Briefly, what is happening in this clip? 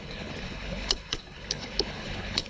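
Sharp clicks and taps of pebbles and grit against stone as a stone is picked and scraped out of wet, gravelly mud, some in quick runs.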